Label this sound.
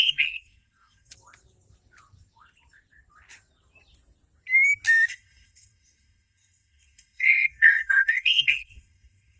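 shama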